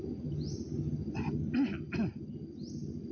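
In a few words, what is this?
cough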